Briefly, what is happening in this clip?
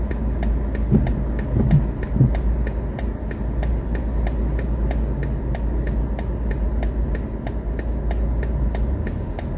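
A car's turn-signal indicator ticks steadily in the quiet cabin of a BMW i4 M50 waiting at a traffic light.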